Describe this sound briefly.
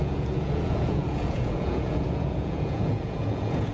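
Mercedes-Benz Citaro G articulated CNG bus under way, heard from inside the cabin: the natural-gas engine and ZF automatic gearbox pulling with a steady low rumble.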